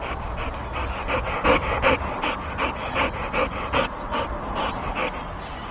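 Boxer dog panting rapidly, about four breaths a second, close to the microphone: out of breath after hard play.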